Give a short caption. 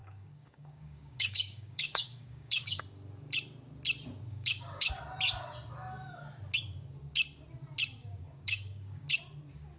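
Lovebird calling in loud, sharp, high chirps repeated in quick runs.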